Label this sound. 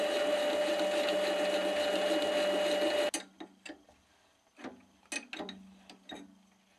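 lathe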